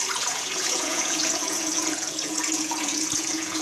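Water running from a tap into a bathroom sink, a steady rush as the basin fills up to overflowing.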